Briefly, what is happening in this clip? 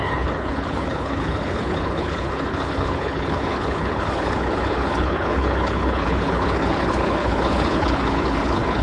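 Heavy truck's diesel engine running steadily.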